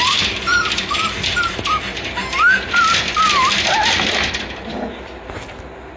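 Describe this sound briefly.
Six-week-old Russell Terrier puppies whining and squealing at play, in many short high-pitched squeaks that bend up and down.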